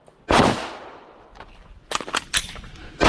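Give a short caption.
Glock 17 9mm pistol fired in a long string of about two dozen shots. A quick pair comes first.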